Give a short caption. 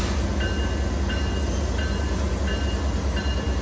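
A train running by the station.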